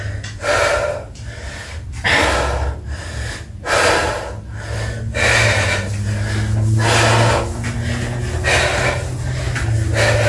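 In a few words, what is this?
breathing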